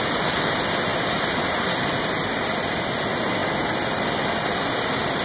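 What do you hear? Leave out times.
Night insect chorus: a steady, high, continuous trill, with faint higher chirps repeating through it.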